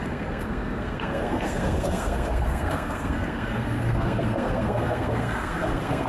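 Ambient background of a city walk: a steady low hum under general bustle, with a few faint scattered clicks.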